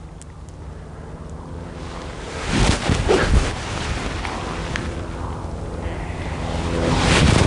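Two golf iron shots, PING five irons striking the ball, the first about two and a half seconds in and a louder one near the end. Wind on the microphone runs between them.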